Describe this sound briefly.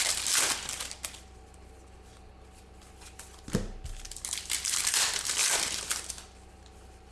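Foil trading-card packs being torn open and crinkled, one after another.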